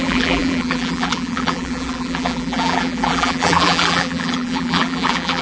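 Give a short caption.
JCB backhoe loader's diesel engine running steadily under work, with a steady whine for most of the first two-thirds.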